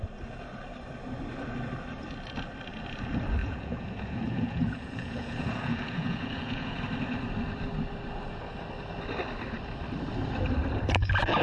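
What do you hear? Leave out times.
Scuba diving heard underwater through a camera housing: a diver's exhaled bubbles gurgling and regulator breaths over a steady low rumble.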